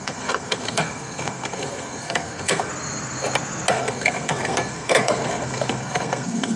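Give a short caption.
Irregular clicks and knocks of hands handling the plastic air cleaner housing and its metal mounting screws on a Briggs & Stratton mower engine. Crickets chirp steadily and high-pitched underneath.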